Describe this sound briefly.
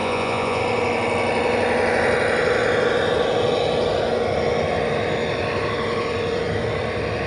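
Radio-controlled scale model Komatsu HD405 dump truck driving loaded.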